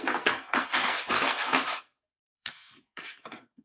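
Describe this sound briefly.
Rustling and handling noise as fabric pieces are moved about on the sewing table: a short burst.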